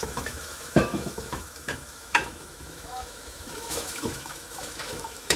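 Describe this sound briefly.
Boiled red kidney beans being stirred into sizzling masala in a frying pan with a spatula: a steady frying hiss.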